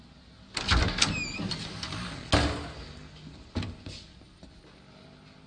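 A door rattling open and banging shut: a clatter with a brief falling squeak about half a second in, the heaviest bang a little under two and a half seconds in, and a lighter knock about three and a half seconds in.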